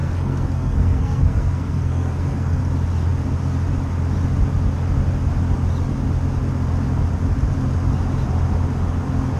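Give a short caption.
Outboard motor of a Yamaha 190 FSH center-console boat idling with a steady low hum.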